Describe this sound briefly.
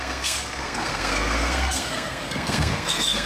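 Refuse truck's engine revved up and down repeatedly in neutral, its pitch rising and falling with each rev over a steady low rumble.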